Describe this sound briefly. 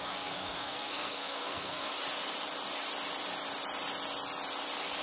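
Pressure washer spraying down a lawn tractor.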